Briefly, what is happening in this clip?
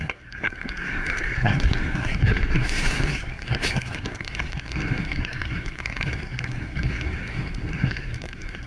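Skis rushing through deep powder snow, a steady hiss and swish with wind noise on the microphone.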